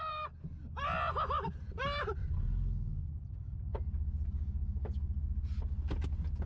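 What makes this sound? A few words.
truck engine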